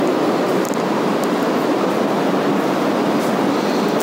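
Steady, even background hiss of room tone, with no distinct sounds standing out.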